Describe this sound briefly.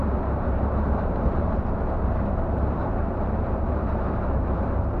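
Scania coach cruising at highway speed, heard from inside the driver's cab.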